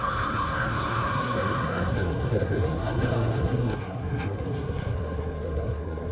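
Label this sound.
locomotive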